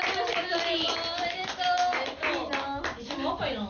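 Several young women clapping their hands, with excited voices over the claps. The clapping dies away near the end.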